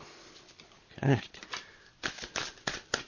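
A deck of tarot cards being shuffled by hand: a string of soft separate snaps and rustles of the cards in the second half. A short low vocal sound about a second in.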